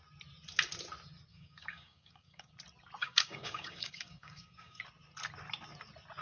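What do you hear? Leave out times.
Water sloshing and splashing in a plastic basin as hands rub and turn a whole fish to wash it, in irregular splashes with drips between them.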